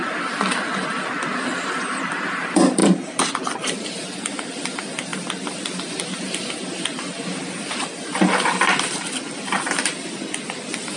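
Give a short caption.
Handling noise: scattered clicks and taps of small plastic remote controls being picked up, set down and their buttons pressed on a table.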